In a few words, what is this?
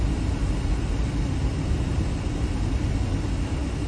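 car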